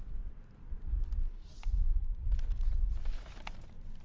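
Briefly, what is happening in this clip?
A jet airliner flying low overhead on its approach to land.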